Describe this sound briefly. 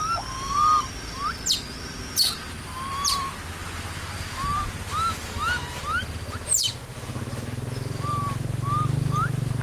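Baby macaques calling.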